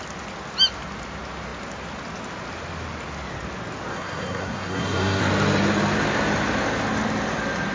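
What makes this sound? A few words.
pond ambience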